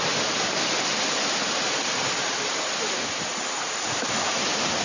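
A steady rushing outdoor noise, with a kitchen knife slicing green chillies on a plastic cutting board; one sharp tap of the blade on the board about four seconds in.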